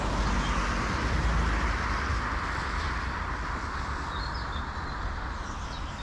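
Road traffic: a passing car's tyre and engine noise, loudest about a second in and slowly fading.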